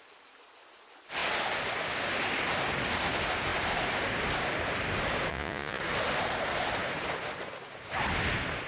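Rushing river water, a steady wide hiss and roar that comes in suddenly about a second in after a quieter stretch. It dips briefly and then surges loudly near the end before settling.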